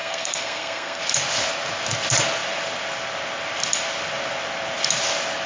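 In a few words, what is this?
computer mouse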